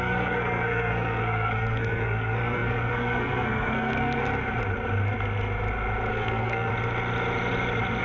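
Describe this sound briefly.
Ducati Multistrada's V-twin engine running under way, its note rising and falling several times as the bike speeds up and slows.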